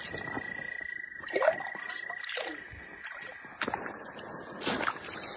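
Evening creek-side chorus of insects and frogs: a steady high insect buzz and a long even trill. Water sloshes briefly about one and a half seconds in, and a few knocks follow near the end.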